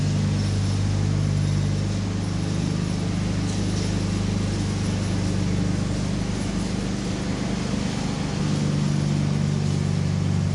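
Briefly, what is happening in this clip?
A motor running steadily with a low hum.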